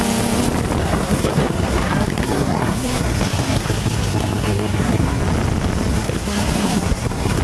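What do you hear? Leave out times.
DJI Phantom 2 quadcopter's motors and propellers buzzing steadily in flight, picked up by the GoPro mounted under it, with wind rushing over the microphone.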